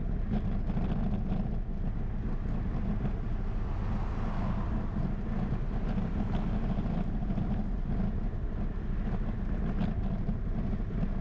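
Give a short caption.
Steady wind rush on the microphone together with tyre rumble over brick paving: the noise of riding along a bike path, with a few brief knocks from bumps in the paving.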